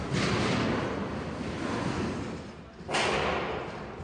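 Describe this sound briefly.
Six heavy bangs from building work, unevenly spaced.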